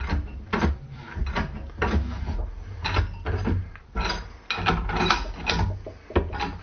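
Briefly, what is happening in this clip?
Hydraulic shop press being hand-pumped to load up and press apart a two-stroke motorcycle crankshaft web.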